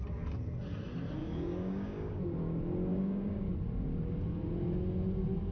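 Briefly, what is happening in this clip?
Drag-race run heard from inside a Honda Accord Sport 2.0T.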